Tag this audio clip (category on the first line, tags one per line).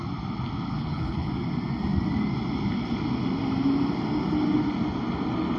Sound effects > Vehicles
vehicle
drive
tram